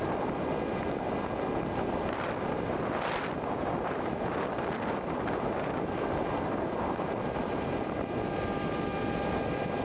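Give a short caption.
Steady rush of air over the onboard camera of a Multiplex Easystar RC plane in flight.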